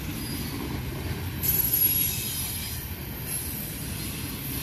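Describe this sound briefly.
Double-stack intermodal container train rolling past, its wheels giving a loud steady rumble on the rails.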